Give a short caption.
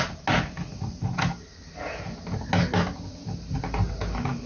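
Small, irregular clicks and light knocks of a screwdriver working the screws out of a laptop's plastic bottom case.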